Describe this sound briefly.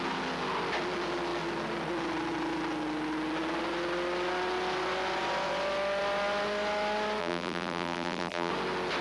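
Race truck's engine heard from inside the cab, running hard and loud.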